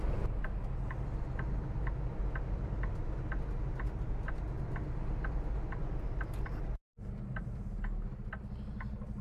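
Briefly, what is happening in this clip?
Steady engine and road noise inside a semi-truck cab while driving.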